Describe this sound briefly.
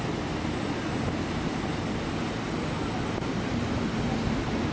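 Expedition ship under way: a steady low engine hum under the rush of churning wake water, with wind on the microphone.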